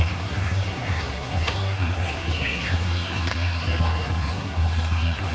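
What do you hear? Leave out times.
Birds chirping in short, scattered calls over a steady low hum.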